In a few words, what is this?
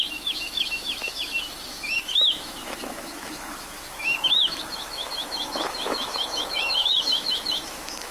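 songbird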